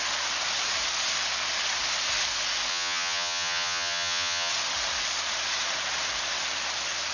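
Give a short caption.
Shredded chicken in a hot, oiled frying pan sizzling steadily as the chicken bouillon and warm water just poured over it boils off.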